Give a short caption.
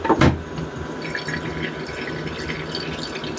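Vinegar-and-eggshell liquid trickling and dripping from a glass jar through cheesecloth into a glass bottle, a faint steady pour. A few sharp glass clinks and knocks from the jars being handled.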